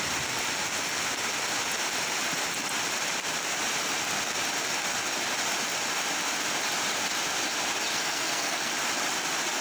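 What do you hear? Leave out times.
Swollen, muddy river in flood rushing over rocks and rapids, a steady unbroken sound of churning white water.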